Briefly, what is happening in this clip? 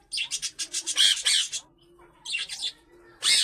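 Budgerigar chattering in about seven short, raspy bursts of calls, a few of them with a brief held whistle.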